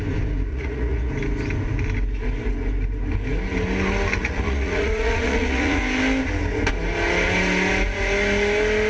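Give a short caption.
Volvo 850 race car's five-cylinder engine heard from inside the stripped cabin under hard acceleration.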